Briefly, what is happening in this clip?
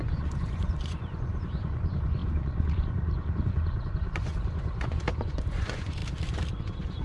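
Small engine of a wooden country boat running steadily under way, a low pulsing rumble, with a few sharp clicks over it.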